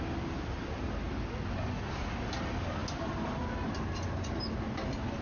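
A few light metal clicks and knocks as the lid and mould of a cast-iron hotteok press are handled, over a steady low street rumble.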